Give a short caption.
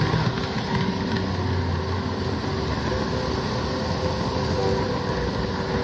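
Model train running along the track, heard close up on board: a steady whir and rumble of the motor and wheels.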